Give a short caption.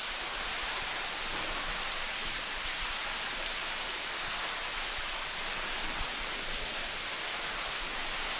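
Steady hiss of water raining down an open mine shaft, like a heavy downpour.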